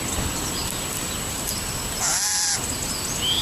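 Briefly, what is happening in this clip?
Wild songbirds calling.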